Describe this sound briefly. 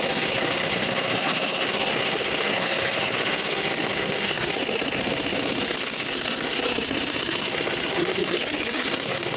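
Onan generator's engine running steadily and loudly, fed by a vacuum-activated fuel pump fitted in place of its failed mechanical pump.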